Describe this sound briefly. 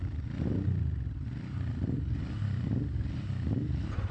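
Royal Enfield Interceptor 650 parallel-twin engine revved again and again in short throttle blips, the pitch rising and falling with each one.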